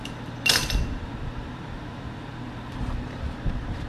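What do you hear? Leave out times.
Metal tools clinking and clanking as a three-jaw puller is taken off an LS engine's harmonic balancer.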